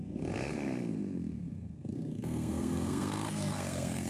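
Off-road dirt bike engines revving: first a bike revving up and down, then, after a sudden cut, a louder dirt bike close by running at steady high revs.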